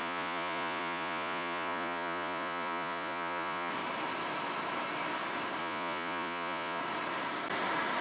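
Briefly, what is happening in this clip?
Handheld gas torch burning with a steady hiss as its flame heats a steel-vise-held eccentric strap for silver soldering.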